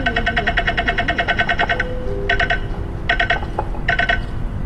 Umeå, Gammliavagen Rothoffsvagen junction, traffic lights
Traffic lights and Gammliahallen PA in background
Umeå, Sweden, 16 May 2011